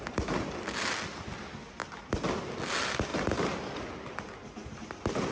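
Aerial fireworks bursting overhead: about six sharp bangs spread through, with hissing and crackle between them.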